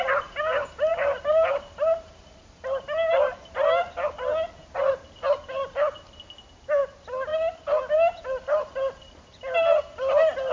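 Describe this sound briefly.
Beagles baying on a trail, giving tongue in runs of quick, high, yelping notes broken by short pauses.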